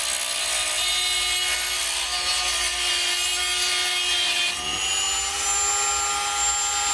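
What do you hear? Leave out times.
RYU RDG 3.2 mini die grinder running at high speed with a small red disc, cutting and trimming hard plastic with a steady whine and a rasping scrape.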